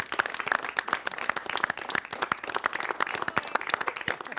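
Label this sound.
applause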